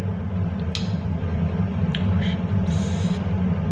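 A person eating spicy noodles between words: a few sharp mouth clicks, about one and two seconds in, and a short breathy hiss near three seconds, over a steady low hum.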